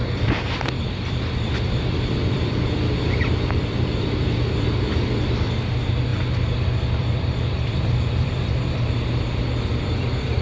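Automatic battery charger humming steadily while charging a floor scrubber's deep-cycle battery pack, with a couple of sharp clicks about half a second in.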